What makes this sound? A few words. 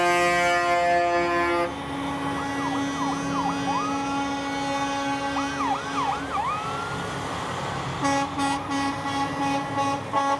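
truck air horn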